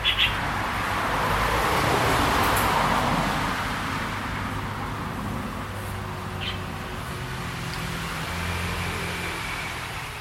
Hsiao Liouciou Island - Birds and waves
Sound of the waves, Birds singing, Tourists
Zoom H2n MS +XY
Liuqiu Township, Pingtung County, Taiwan, 1 November 2014, 10:41